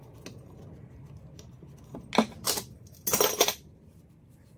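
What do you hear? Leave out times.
Irregular metallic clicks and clinks as a cordless angle grinder's guard, side handle and parts are handled and set down on a wooden table.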